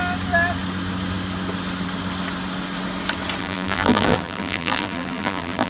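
Steady low hum of a vehicle idling. About four seconds in comes a loud double thump, followed by a few sharp clicks.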